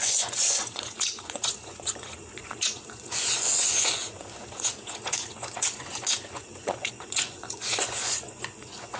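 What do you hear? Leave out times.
Close-up eating sounds of a person eating rice and chicken curry by hand: fingers mixing rice on the plate and mouthfuls being chewed, with many short wet clicks and a few louder bursts. A steady low hum runs underneath.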